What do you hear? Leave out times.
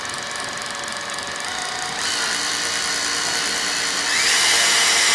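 Cordless drill running a pilot bit through a boat's fiberglass transom.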